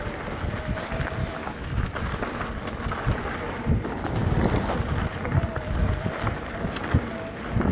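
Wind rushing over the microphone of a mountain bike rider moving along a dirt trail, with tyre noise and irregular clicks and knocks from the bike rattling over bumps.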